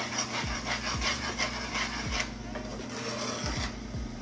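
A utensil stirring a thickening cornstarch glaze in a frying pan, scraping across the pan in quick, rhythmic strokes that stop a little over two seconds in.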